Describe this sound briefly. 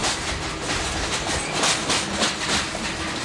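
Loaded coal hopper cars rolling past on a curve, their steel wheels clacking sharply and often over rail joints above a steady rumble. A faint humming tone comes and goes.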